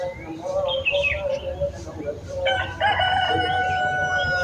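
A junglefowl cock crowing: one drawn-out crow of about two seconds, starting a little past halfway. Faint bird chirps and low calls come before it.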